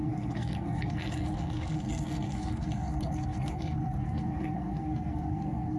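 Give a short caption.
Frothed milk pouring from a jug into a porcelain teacup onto matcha powder: a faint, uneven trickling splash, over a steady low hum.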